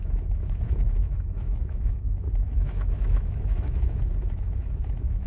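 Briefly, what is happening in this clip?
Car driving over rough desert sand, heard from inside the cabin: a steady low rumble of engine and tyres with scattered knocks and rattles.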